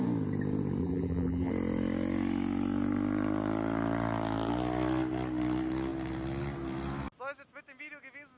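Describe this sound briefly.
Motorcycle engine revving hard as the bike rides up the bend.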